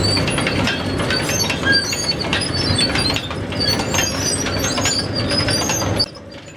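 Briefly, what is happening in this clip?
Industrial chain conveyor running, with a steady clatter and rustle of shredded wood material spilling off the head sprocket and frequent short high squeaks or chirps.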